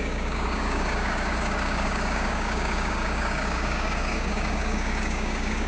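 Diesel engine of an Iveco Stralis 360 semi-truck idling steadily.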